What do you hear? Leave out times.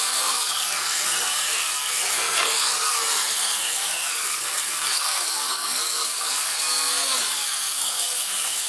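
Continuous rasping rub of a tool or abrasive on the wood of an old wooden chair being refinished.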